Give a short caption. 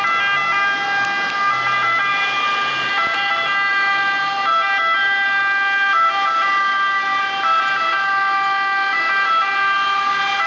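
Italian fire engine's two-tone siren sounding continuously, switching back and forth between two pitches.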